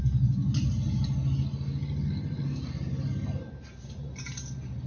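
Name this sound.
steel tumbler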